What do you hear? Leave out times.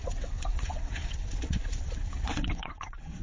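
Underwater sound picked up through a camera housing: a steady rush of water with a low rumble and frequent short clicks and crackles.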